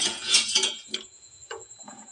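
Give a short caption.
Wire spider strainer scraping and clinking against a steel pot and plate as boiled elephant foot yam cubes are scooped out and tipped across.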